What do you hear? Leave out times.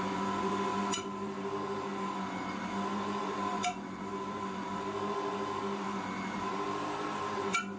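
Ankarsrum 6230 stand mixer running steadily while kneading bread dough, a constant motor hum.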